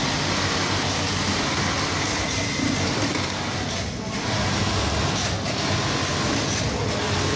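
Industrial lockstitch sewing machine (Juki) running as fabric is fed through: a steady, dense mechanical whirr with a couple of short dips partway through.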